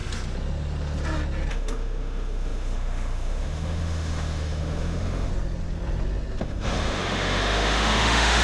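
Fiat Ducato van's diesel engine pulling away and accelerating through the gears, heard from inside the cab, its drone dipping and picking up again at the gear changes. A broad rush of noise joins it about six and a half seconds in and drops away shortly before the end.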